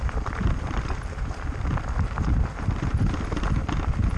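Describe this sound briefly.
Fat tyres of a Rad Mini electric bike crunching over a gravel road while coasting downhill, with a dense run of irregular knocks and rattles from the bike over bumps and a low rumble throughout.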